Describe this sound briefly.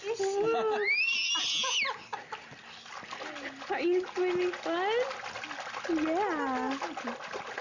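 Splashing and trickling water around a baby in an inflatable swim ring in shallow water.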